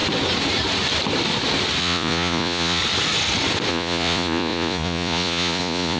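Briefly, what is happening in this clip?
Fireworks bursting.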